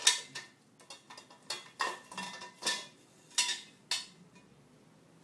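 Hard metal parts clinking and knocking together in an uneven series of about a dozen sharp strikes, several with a brief ringing tone, stopping a little after three and a half seconds in.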